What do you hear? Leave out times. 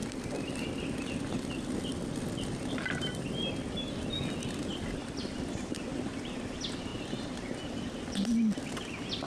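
Open wood fire crackling, with irregular sharp pops and snaps. Small birds chirp in short runs of notes in the background.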